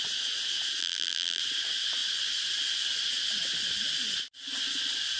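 Steady, high-pitched drone of an outdoor insect chorus, cicadas or crickets. The sound briefly cuts out about four and a half seconds in, then carries on.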